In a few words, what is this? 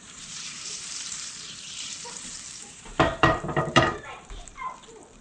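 frying pan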